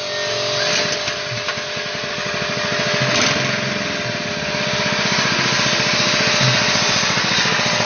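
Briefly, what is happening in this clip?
Small petrol engine running steadily at a constant speed.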